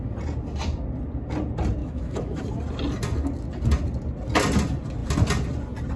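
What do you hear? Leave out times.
Clicks and small scrapes of metal fittings being handled on refrigeration copper piping as a refrigerant hose is connected to a brass fitting.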